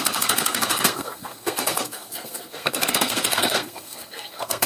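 A freshly sharpened wood chisel pushed by hand into a block of hardwood, the fibres crackling as it cuts in quick runs of sharp clicks, three or four times.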